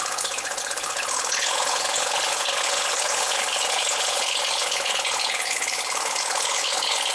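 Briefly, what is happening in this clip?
Small solar-powered motor from a fluttering-butterfly garden ornament running with a fine, fast rattling hum as it spins a homemade propeller.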